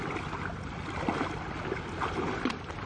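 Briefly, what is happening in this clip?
Shallow seawater splashing and sloshing irregularly around wading legs, over a steady low rumble of wind on the microphone and surf.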